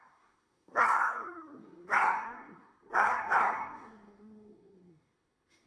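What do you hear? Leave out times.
Small dogs barking at a large plush toy: about seven sharp barks in an irregular run, two of them in quick succession, each with a short ringing echo.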